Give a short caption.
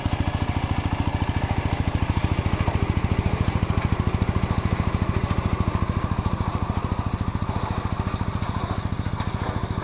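Mini farm tractor's engine running steadily with a fast, even beat while it works a disc mower and rotary tiller through corn stubble.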